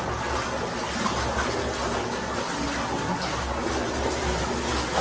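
Water running steadily from a wall tap and splashing into a plastic bucket.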